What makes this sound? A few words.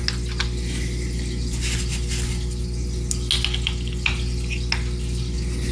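gun grip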